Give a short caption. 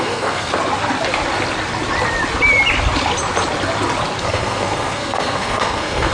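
Outdoor ambience: small birds chirp now and then over a steady hiss, with a few sharp clicks scattered through.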